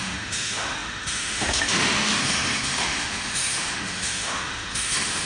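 Automatic brick force wire mesh welding machine running: a quick run of sharp metallic strokes, each followed by a short hiss, about one a second.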